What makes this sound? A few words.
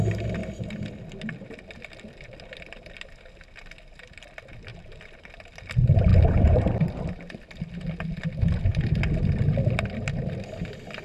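scuba bubbles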